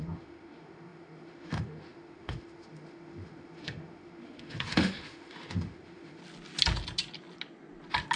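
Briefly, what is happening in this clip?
Harris's hawk's beak and talons knocking and scraping on a wooden food puzzle toy as it works the pieces loose: an irregular run of clicks and taps.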